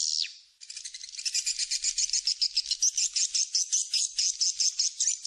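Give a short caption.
Swiftlets twittering, played as a lure call for swiftlet houses.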